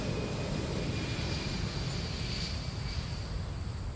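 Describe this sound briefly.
Jet airliner flying overhead.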